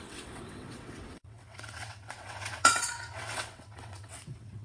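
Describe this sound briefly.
Pieces of dog food dropped from a cup into an empty stainless steel dog bowl: a scatter of light pings.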